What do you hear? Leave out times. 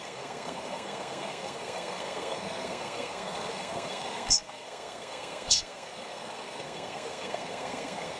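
A female double-collared seedeater (coleiro) giving five short, high call notes at irregular intervals.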